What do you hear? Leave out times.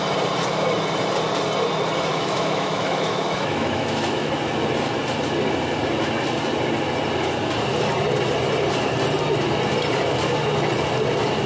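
Large commercial dough mixer running, its hook churning a heavy batch of lavash dough in a big steel bowl: a steady mechanical hum and rumble.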